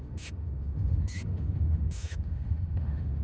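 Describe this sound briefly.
Steady low road rumble inside a moving car's cabin.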